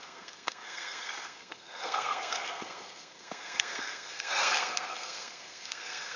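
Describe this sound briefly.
A person breathing audibly.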